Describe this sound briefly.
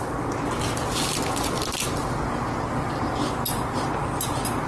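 Chewing a mouthful of crisp grilled mackerel.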